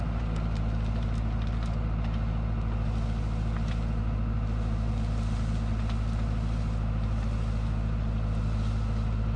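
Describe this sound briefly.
Cat E120B excavator's engine running steadily under load while its bucket shoves and lifts a pile of brush.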